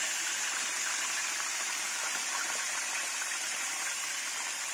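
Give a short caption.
Whole tilapia frying in hot cooking oil in a pan: a steady, dense sizzle.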